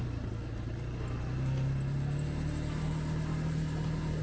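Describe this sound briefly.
ATV engine running steadily.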